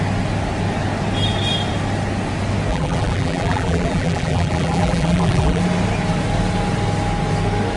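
Steady low rumble of street traffic and engines, with a faint steady hum and a brief high beep about one and a half seconds in.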